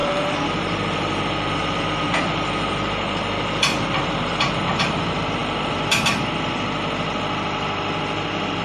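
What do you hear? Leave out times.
Truck engine running steadily as the water tanker is moved slowly across the yard.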